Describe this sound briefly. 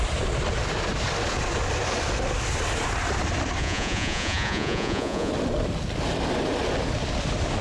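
Wind rushing and buffeting on the microphone of a snowboarder's camera, mixed with the hiss and scrape of the board sliding over hard, icy snow.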